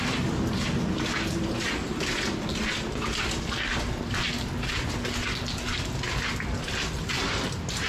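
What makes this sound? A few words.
footsteps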